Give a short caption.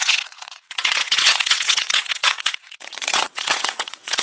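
Hands working slime and squeezing soft crafted fake-food items. First come scattered small sticky clicks and pops.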